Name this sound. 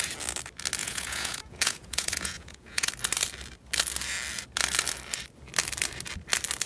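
stress ball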